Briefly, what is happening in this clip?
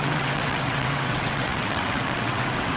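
Volvo 1.9 T4's turbocharged four-cylinder.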